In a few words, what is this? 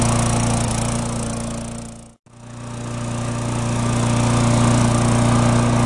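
lawn mower engine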